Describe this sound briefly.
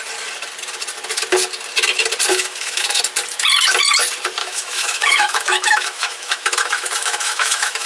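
Cardboard shipping box being cut open with a pen and unpacked: scratching and tearing at the packing tape, with cardboard scraping, rustling and knocking.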